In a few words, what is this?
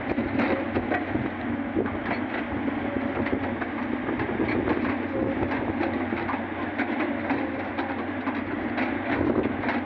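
hydraulic breaker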